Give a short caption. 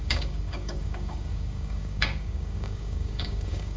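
Scattered light metallic clicks from a spanner and 3/8-drive ratchet working the timing belt tensioner and its bolt on a Rover diesel engine.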